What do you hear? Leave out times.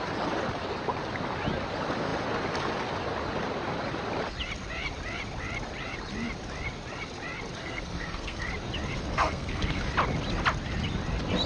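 Wildlife ambience: an even background hiss.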